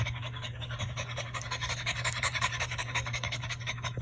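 French bulldog panting fast and rhythmically, which the owner takes for the first stage of labour rather than a false alarm.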